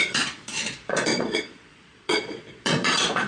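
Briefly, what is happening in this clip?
Kitchen utensils and glass canning jars clinking and knocking as the jars are packed with diced yellow beet.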